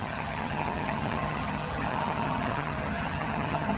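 Wind buffeting the microphone, mixed with the noise of a car passing on the street, the noise slowly growing louder.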